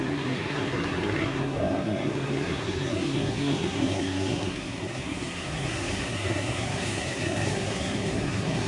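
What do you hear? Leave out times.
A motor engine running steadily with a low drone.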